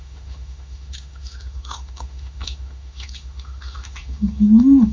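Close-up wet chewing and small mouth clicks of someone eating soft durian flesh. About four seconds in comes a brief hummed "mmm" that rises and then falls in pitch.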